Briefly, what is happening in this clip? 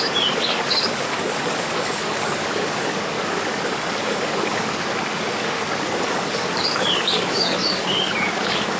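Steady running water of a rocky mountain stream and small waterfall, with rain falling on the pool.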